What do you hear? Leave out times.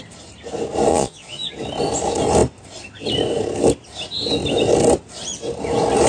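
ESEE RB3 knife blade shaving curls down a soft pine stick to make a feather stick.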